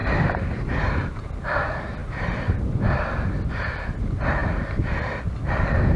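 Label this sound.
breathing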